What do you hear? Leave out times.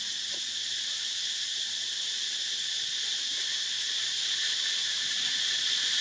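Steady chorus of insects, a continuous shrill drone held at a couple of pitches.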